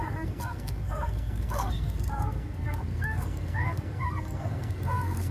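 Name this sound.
puppy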